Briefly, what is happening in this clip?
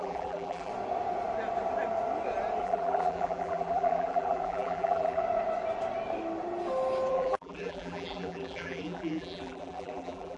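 Dubai Metro train running, heard from inside the car.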